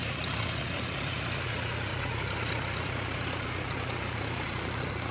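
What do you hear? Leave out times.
John Deere tractor's diesel engine running steadily under load while it drives a rotavator tilling the soil.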